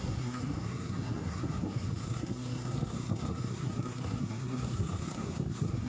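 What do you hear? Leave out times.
Vehicle engine running steadily, heard from on board while riding along a paved road, with road and wind noise.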